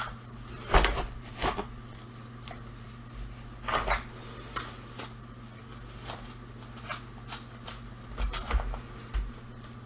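Gloved hands handling and rummaging through small craft items, making scattered light rustles and clicks, with a steady low hum underneath.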